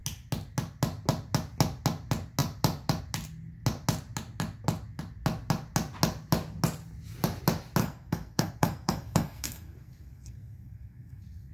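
Small mallet tapping the end of a chisel stuck into a soaked clay block, chipping it away to dig out a buried gem: quick, even knocks, about five a second, with two brief pauses, stopping about nine and a half seconds in.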